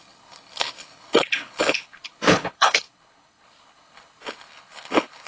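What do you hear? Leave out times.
Mostly quiet room tone.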